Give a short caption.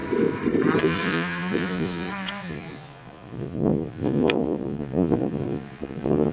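A Honda Civic hatchback rally car's four-cylinder engine working hard at high revs as it passes on a gravel stage, with rough tyre and gravel noise.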